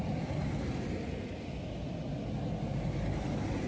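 Cars driving past on a road: a steady rumble of engines and tyres.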